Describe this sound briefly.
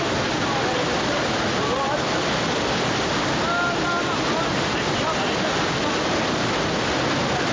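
Water rushing steadily out of a concrete outlet and down an earth channel as inflow into a reservoir, a loud, unbroken rush. A crowd's voices are faintly audible under it.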